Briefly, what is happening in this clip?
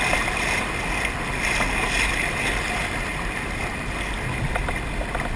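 Steady rush of shallow river water flowing around a kayak hull, with a few faint knocks from the kayak paddle.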